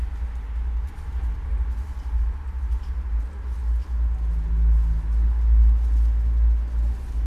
while windows are open, Maribor, Slovenia - bamboos, curtain, paper
bamboos, curtain and japanese paper, moved by wind, night traffic ambiance, passersby